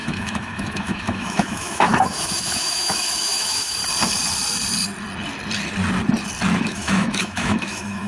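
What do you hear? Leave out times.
Bench mortising machine running.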